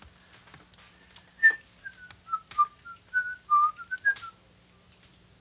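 A person whistling a short, quick tune of about a dozen brief notes, with a few light clicks among them.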